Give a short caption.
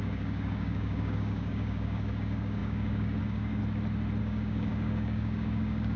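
Old pickup truck's engine running, heard from inside the cab: a steady low hum with road noise.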